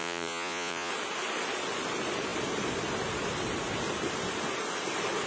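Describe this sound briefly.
Fast-flowing muddy floodwater rushing in a steady, loud torrent.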